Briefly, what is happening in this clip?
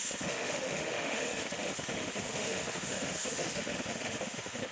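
Ground fountain firework burning.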